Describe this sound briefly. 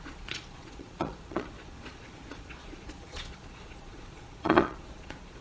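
Close-up eating sounds.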